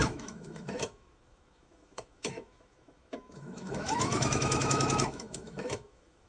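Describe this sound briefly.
Electric sewing machine stitching seams while chain-piecing quilt squares.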